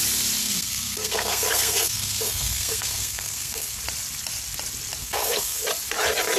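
Chopped onion, garlic and vegetables sizzling in hot oil in a wok, with a steady hiss. A metal spatula scrapes and clacks against the wok in short strokes, in bursts about a second in and again around five to six seconds in.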